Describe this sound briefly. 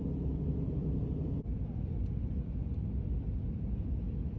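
Jet airliner cabin noise from a window seat over the wing, an Airbus A320-family jet: a loud, steady low rumble of engines and airflow.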